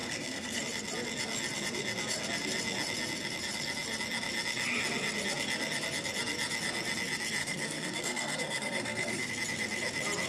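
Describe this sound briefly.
Metal chak-pur funnels rasping continuously as their ridged sides are rubbed with a rod, the vibration trickling fine coloured sand onto a Tibetan sand mandala; several funnels scrape at once.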